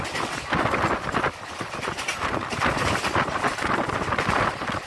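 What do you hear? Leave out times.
Passenger train coach running at speed, with wind rushing in at an open barred window and buffeting the microphone in uneven gusts over the running noise of the wheels on the rails.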